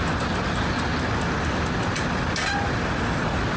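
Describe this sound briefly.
Steady low rumble of road traffic and idling vehicles, with a few faint clicks.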